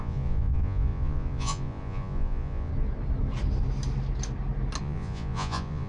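Sharp metal clicks and clinks of a 13 mm combination wrench working the bolts of a valve spring compressor, a few irregular ticks over a steady low hum.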